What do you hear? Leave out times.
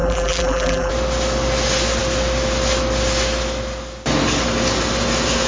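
Steady industrial machine noise from steel repair work in a ship's hull: a constant tone and a deep hum over loud hiss.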